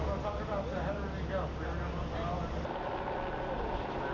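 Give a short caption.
Helicopter flying overhead with a steady rotor and engine drone, under background voices.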